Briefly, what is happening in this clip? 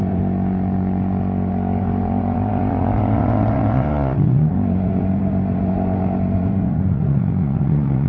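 Yamaha XSR155's single-cylinder engine under way.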